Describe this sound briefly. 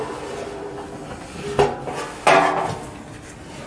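Empty steel barrel being handled, lifted and tipped: a series of hollow metallic knocks and clanks with some scraping.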